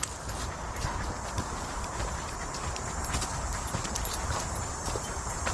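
Soft footsteps on a dirt forest trail: a person walking with a small dog trotting ahead on a leash. The steps are faint, a scatter of light scuffs and ticks over a low background hiss.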